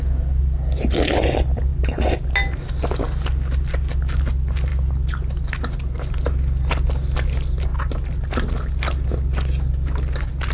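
Close-miked chewing of dumpling rice cake soup: many small, wet mouth clicks and bites, with a louder burst about a second in.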